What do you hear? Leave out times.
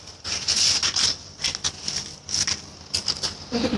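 A heap of thousands of matchsticks burning, the match heads flaring with irregular fizzing crackles in clusters.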